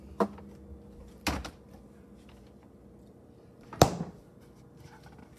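Refrigerator handled and its door shut: two light knocks in the first second and a half, then the door closes with a sharp thud about four seconds in. A faint steady hum runs underneath.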